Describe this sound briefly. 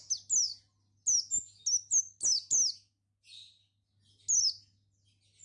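Buxtoni white-eye (pleci) singing.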